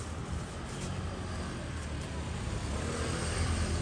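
Street traffic: a motor vehicle's low engine rumble that grows gradually louder.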